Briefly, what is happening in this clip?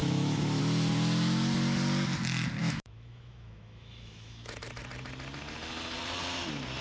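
Rally car engine revving hard, its pitch rising and falling with gear changes as it comes past.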